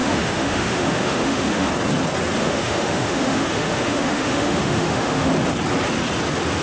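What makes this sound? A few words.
rain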